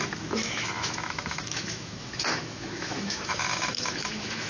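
Scattered clicks, taps and knocks of objects handled on a desk, with a brief fast run of ticks about half a second in and one sharp, louder click about two seconds in.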